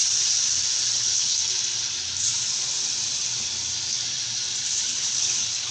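Pakoras frying in hot oil in a steel kadai: a steady high sizzle, with brief crackling flares as fresh spoonfuls of batter drop into the oil.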